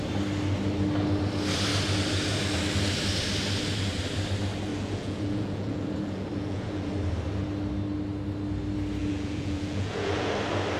Charleroi, Belgium - Industrial soundscape
Industrial soundscape near the Thy-Marcinelle wire drawing factory.
0:26 - Electric arc furnace reduce the scrap to cast iron.
12:19 - Pure oxygen is injected in the Bessemer converter, it's a treatment of molten metal sulfides to produce steel and slag.
19:58 - Unloading the scrap of the ELAN from LEMMER (nl) IMO 244620898.
28:04 - Again the electric furnace.
47:33 - Again the Bessemer converter.
Good luck for the listening. Only one reassuring word : there's no neighborhood.